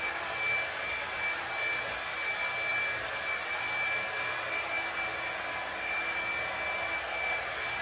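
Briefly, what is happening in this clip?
Revlon One-Step hot-air brush dryer running on its low setting: a steady blowing hiss with a thin, high motor whine.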